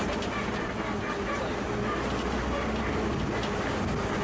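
Open-sided safari truck driving over a rough dirt track: a steady engine and road noise with the body and fittings rattling.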